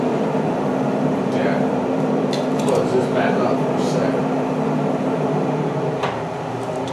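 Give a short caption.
Shrimp sizzling on a hot salt block in a Traeger pellet grill, over the grill's steady motor hum, with scattered clicks and pops.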